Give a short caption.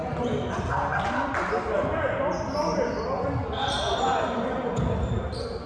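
Ball being struck and bouncing repeatedly in an echoing indoor gym during play, with players' voices calling out throughout.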